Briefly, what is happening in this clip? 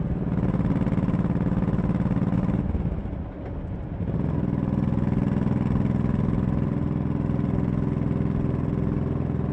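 Honda Shadow 1100 V-twin motorcycle engine running steadily under way.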